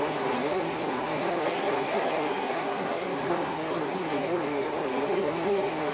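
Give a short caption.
Cabin noise of a 413/455-series electric multiple unit running at steady speed: rail and running-gear rumble with the MT54 traction motors, and a steady single-pitched hum throughout.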